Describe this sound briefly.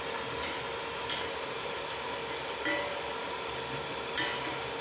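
Sliced onions sizzling steadily in hot oil in a steel pot as they start to brown, with a few sharp clicks of a metal spoon against the pot as they are stirred.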